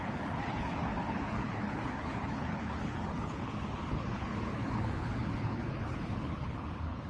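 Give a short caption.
Road traffic: cars passing in a steady wash of engine and tyre noise that swells and eases.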